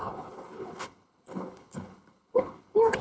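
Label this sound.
dog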